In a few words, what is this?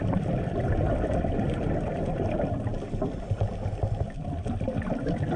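scuba regulator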